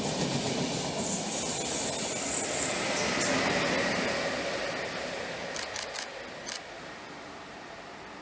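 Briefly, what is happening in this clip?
A Railjet push-pull train rolling past at a station, its coaches' wheels clacking over the rail joints.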